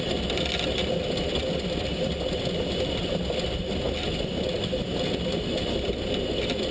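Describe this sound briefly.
SZ class 33 2-10-0 steam locomotive running along the line: a loud, steady rumble from the engine and wheels, with wind on the microphone.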